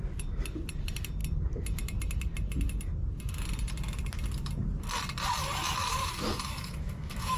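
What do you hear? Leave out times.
Fishing reel clicking rapidly as it is worked against a big hooked fish.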